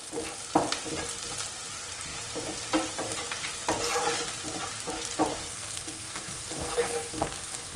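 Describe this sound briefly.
Sliced onions sizzling as they sauté in oil in a pan, with a utensil stirring them and many short clicks and scrapes against the pan over a steady high hiss.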